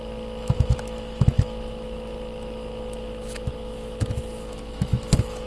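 Steady electrical mains hum, with a few soft, scattered clicks and thumps of keyboard keys and a mouse as an equation is typed and edited on the computer.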